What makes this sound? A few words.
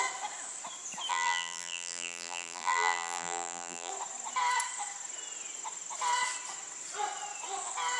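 chicken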